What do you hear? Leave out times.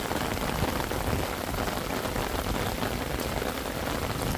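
Heavy rain falling steadily, an even hiss of rain on hard surfaces.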